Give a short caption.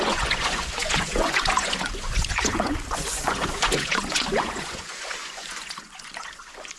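Canoe paddle strokes on calm lake water.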